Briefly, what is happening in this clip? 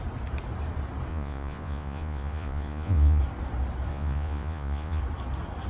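Y-shaped roller massager with bristled rollers rubbing and rolling over a Shiba Inu's fur, a soft scratchy rub with faint ticks over the low rumble of handling.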